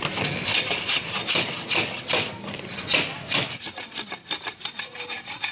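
Cutter blade scraping the skin off split green bamboo: sharp scraping strokes about every half second, then from about four seconds in a run of quicker, lighter scrapes.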